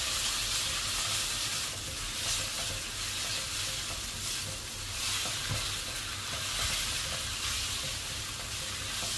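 Instant noodles with crabsticks and mixed vegetables sizzling in oil in a wok, a steady frying hiss. Chopsticks and a spatula stir and separate the noodles, adding the scrape of their strokes.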